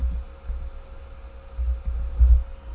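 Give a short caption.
Typing on a computer keyboard: irregular key clicks with soft thumps, coming in short runs of keystrokes.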